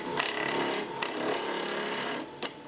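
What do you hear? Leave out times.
Wood lathe turning a square wooden stopper blank while a gouge cuts it from square to round.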